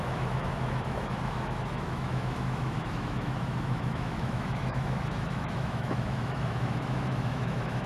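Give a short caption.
Steady motor vehicle noise: a low engine hum under road and tyre noise.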